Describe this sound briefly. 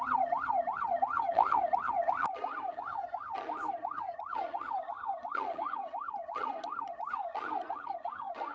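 Ambulance siren on a fast yelp, sweeping up and down rapidly and heard from inside the ambulance's cab.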